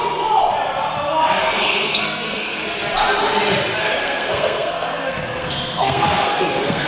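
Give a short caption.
Basketball bouncing on a hardwood gym floor during play, with players' voices calling out almost continuously across a large gym.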